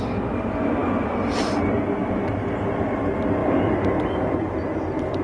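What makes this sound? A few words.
passing vehicle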